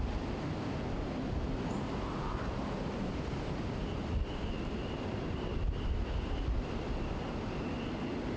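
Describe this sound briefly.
Hurricane-force eyewall wind blowing without letup, with a low rumble of wind buffeting the microphone.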